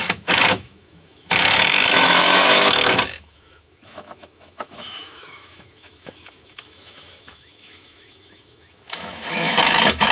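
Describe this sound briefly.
Cordless drill driving long wood screws into treated lumber in bursts.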